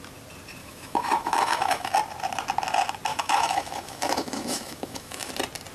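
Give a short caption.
A crisp cracker being bitten and chewed.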